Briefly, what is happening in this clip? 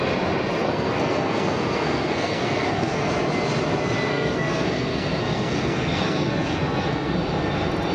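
Boeing 747-400 jet engines during taxi.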